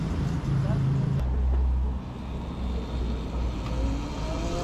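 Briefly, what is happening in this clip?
Cake Kalk electric motorcycle riding through city traffic: road and wind noise with a thin motor whine that rises in pitch as the bike speeds up and falls again as it slows.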